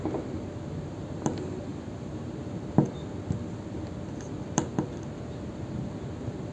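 A handful of faint, sharp clicks spread over several seconds: the TS100 soldering iron's push buttons being pressed to step the set temperature down.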